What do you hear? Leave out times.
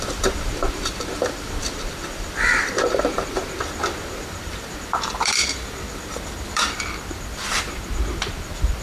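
Scattered light clicks and clinks of a screwdriver on the screws and of the red tail-light lens being handled as the lens comes off a motorcycle's tail light.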